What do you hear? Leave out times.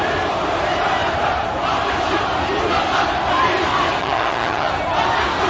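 A large rally crowd shouting and cheering en masse.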